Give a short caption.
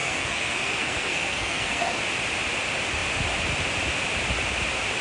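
Kebab and shrimp skewers sizzling on a hot grill, a steady hiss.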